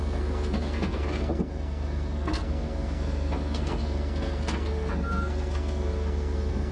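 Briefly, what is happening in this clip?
Mini excavator's diesel engine running steadily under hydraulic load, with a few sharp knocks from the bucket working the concrete.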